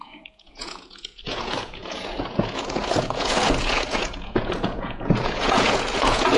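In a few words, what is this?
plastic bag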